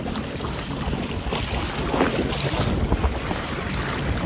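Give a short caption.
Choppy seawater sloshing and splashing against the side of a fishing jet ski's hull as a sailfish is held alongside, with wind buffeting the microphone. The idling engine hums low and steady underneath.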